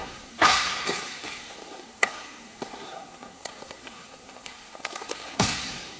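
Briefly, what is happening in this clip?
Hockey pucks and sticks cracking against the rink boards and surface: about six loud, sharp hits spread irregularly, each ringing on in a long echo round the rink, with smaller knocks and taps between them.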